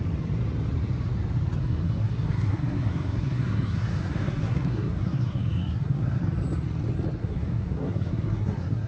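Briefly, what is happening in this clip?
Steady engine and road noise of a motorcycle ride, heard from on the moving bike.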